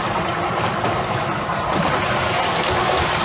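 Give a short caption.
Steady rushing wind and sea noise aboard a small open fishing boat.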